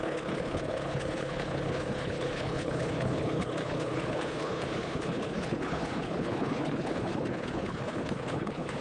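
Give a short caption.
A driven horse's hooves clip-clopping along with the steady hum of a running motor vehicle, loud and noisy throughout.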